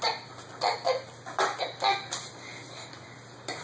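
Cat paw and a hand batting at a cardboard box, a string of quick taps and scuffs on the cardboard that thins out, with one more tap near the end.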